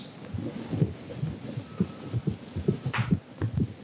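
Marker knocking and scraping on a whiteboard as figures are written: irregular soft low knocks, several a second, with a brief higher scrape about three seconds in.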